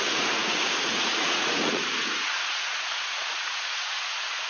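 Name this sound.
ocean waves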